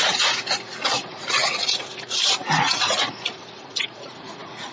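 A pen scratching across paper in short, irregular strokes as words are handwritten; it stops about four seconds in.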